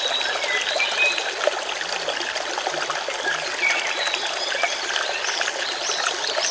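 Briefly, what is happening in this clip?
Shallow forest stream running over rocks and pebbles: a steady babble of water with many small splashes and gurgles.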